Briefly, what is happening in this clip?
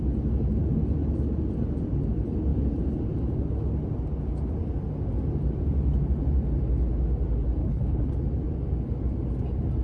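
Cabin noise inside an ATR 72-500 turboprop airliner moving along the runway: a steady, loud low drone and rumble from its twin Pratt & Whitney PW127 turboprop engines and propellers.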